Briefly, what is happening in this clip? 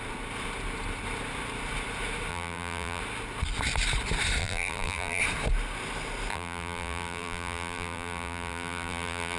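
A 4x4 ATV's engine running steadily while riding along a gravel road.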